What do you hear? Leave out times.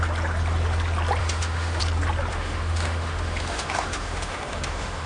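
Shallow water trickling and splashing, with scattered small clicks of wet pebbles, as a raccoon paws through the shallows for food.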